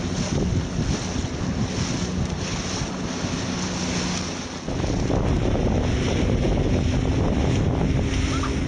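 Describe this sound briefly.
Strong wind buffeting the microphone over rushing, splashing water from a boat moving through choppy waves, with a faint steady motor-like hum underneath.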